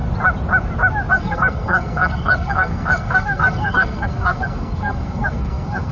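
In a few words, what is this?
bird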